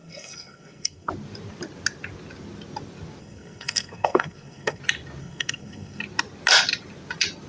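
Scattered clicks and taps of the plastic parts of a Plarail toy train being handled and fitted together while it is reassembled, with a louder short scraping click late on.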